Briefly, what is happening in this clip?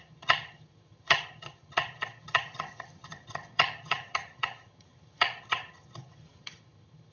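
Kitchen knife finely chopping garlic cloves on a wooden cutting board.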